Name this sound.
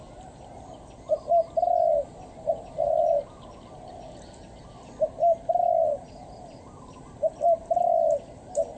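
dove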